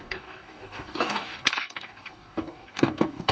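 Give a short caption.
Irregular clinks, taps and clunks of hand tools and metal parts being handled while a space heater's sheet-metal housing and circuit board are taken apart, in clusters, with a few sharper knocks.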